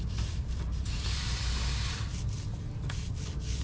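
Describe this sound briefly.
Paint roller rolling resin over a foam bearing block.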